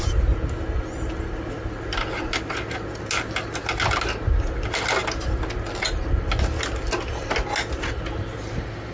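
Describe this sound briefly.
Electric motor and drivetrain of a 1/6-scale FMS Jimny RC crawler whirring with its wheels spinning in the air.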